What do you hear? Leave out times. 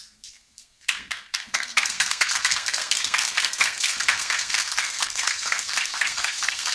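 Audience clapping in applause.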